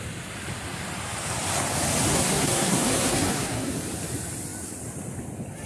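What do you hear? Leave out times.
Ocean surf breaking and washing up the beach.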